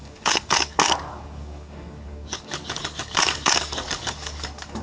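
Gas blowback airsoft rifle, a WE HK416 open-bolt, firing single shots: three quick sharp cracks about a second in, then two more around three and a half seconds, with fainter ticks in between.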